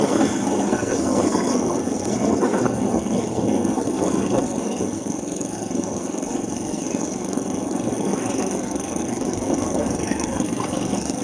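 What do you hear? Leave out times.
Steady engine drone with road and wind noise from a vehicle riding along a road.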